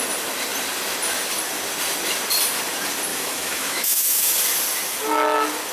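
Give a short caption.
Freight train of covered hopper cars rolling past on the adjacent track: a steady rumble and clatter of wheels on rail.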